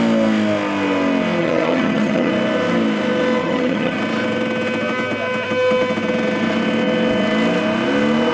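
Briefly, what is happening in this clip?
Stepper motors of a mini CNC machine driving a pen around curved paths: several whining tones that glide up and down continuously, crossing one another, as the axes speed up and slow down along the arcs.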